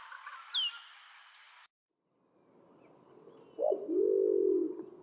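An Asian glossy starling gives one sharp whistle that falls steeply in pitch about half a second in. After a cut, a green imperial pigeon gives one low coo that rises and then falls, about three and a half seconds in.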